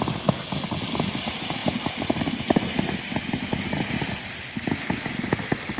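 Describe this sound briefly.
Footsteps walking along a park path: a continuous run of small scuffs and crunches, over a steady hiss of outdoor air.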